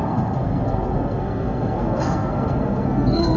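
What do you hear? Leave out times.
Wind buffeting a phone's microphone, a steady, uneven low rumble.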